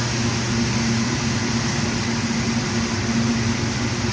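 Steady low motor hum of running equipment, an even drone with a few faint steady tones and no separate knocks or clicks.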